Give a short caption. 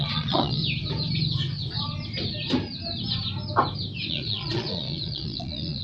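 Chickens clucking and peeping in the background, a dense run of short high chirps throughout, over a steady low hum. A few light splashes and knocks of water stirred by hand in a plastic basin.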